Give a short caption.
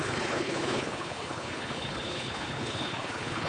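Steady street traffic noise: vehicle engines running and passing, with a faint high tone or two over it.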